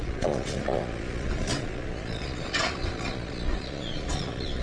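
A few faint, scattered clicks and taps over low room noise, with a few faint, short high chirps near the end.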